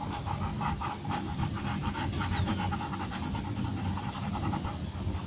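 Graphite pencil scratching on paper in quick back-and-forth shading strokes, about four or five strokes a second, over a steady low rumble.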